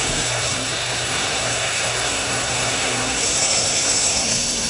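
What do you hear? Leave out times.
Corded electric drill boring holes into the wall studs for a TV wall mount, the motor running at speed with its pitch sagging and recovering as the bit bites.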